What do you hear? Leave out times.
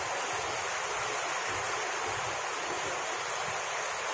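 Indian Railways passenger train coaches rolling past along a platform: a steady rushing noise with a low, uneven rumble underneath.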